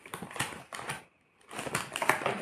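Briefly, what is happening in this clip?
Rummaging in a clear plastic storage box of art supplies: irregular plastic clicks, knocks and rustles as items are moved about and the box is shifted.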